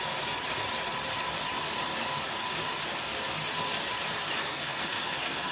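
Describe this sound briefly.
Small engine of a quarter-scale working model Nuffield 10/60 tractor running steadily, driving the working mechanism of a quarter-scale Massey 701 baler.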